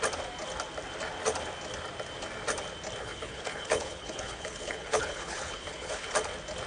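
Sewing machine stitching slowly through a coil zipper and binding, a faint regular click of the needle mechanism about once a second with lighter ticks between.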